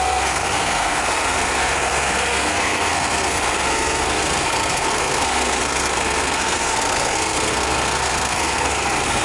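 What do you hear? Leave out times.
An engine-driven pump runs steadily, feeding the disinfectant spray hose.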